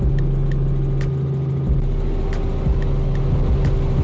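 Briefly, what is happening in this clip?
Aircraft engine droning steadily, heard from inside the cabin.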